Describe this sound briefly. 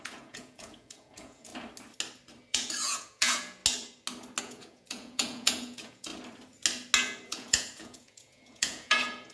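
A metal spoon stirs a thick spinach curry in an aluminium kadai, knocking and scraping against the pan in irregular strokes.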